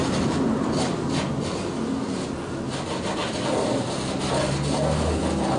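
A paintbrush rubbing and scrubbing across a canvas in a series of short strokes.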